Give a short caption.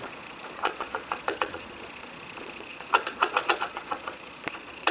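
Hamster drinking from a cage water bottle, licking the metal sipper tube.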